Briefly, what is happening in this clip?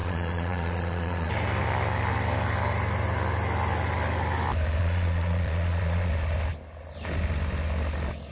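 Single-engine firefighting plane's propeller engine running steadily on the ground, a loud low drone, while the plane waits to be refilled with water.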